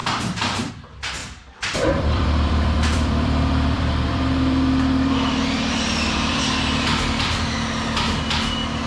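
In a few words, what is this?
air compressor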